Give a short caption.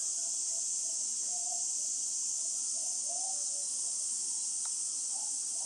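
Steady, high-pitched insect chorus, with faint voices of people underneath.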